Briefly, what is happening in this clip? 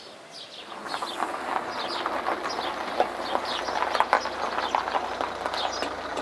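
Birds outdoors: pigeons cooing in low, repeated short notes, with small birds chirping high above them.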